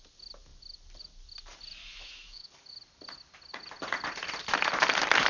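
Crickets chirping in a steady rhythm, about three chirps a second. About three and a half seconds in, an audience starts applauding, and the applause quickly grows loud and covers the crickets.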